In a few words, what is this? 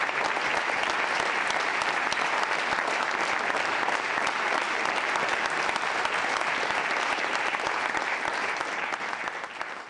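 audience applause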